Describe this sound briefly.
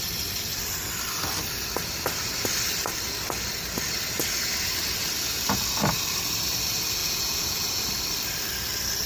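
Handling of a fidget spinner.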